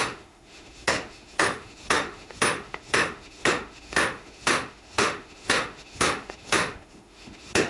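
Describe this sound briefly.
Blacksmith's hand hammer striking a red-hot mild steel bar on an anvil with half-face blows at the anvil's edge, offsetting and drawing out the bar.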